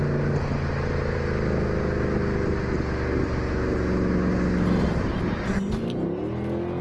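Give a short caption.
Mercedes-Benz C63 AMG (W204) 6.3-litre V8 accelerating hard, heard close to the exhaust tips.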